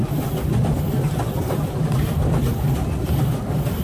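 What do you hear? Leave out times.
Swan pedal boat's pedal crank and paddle wheel turning as it is pedalled.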